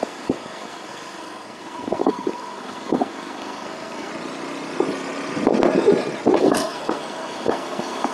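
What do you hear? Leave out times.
Motorcycle riding on a rough mountain road, heard through the camera's microphone.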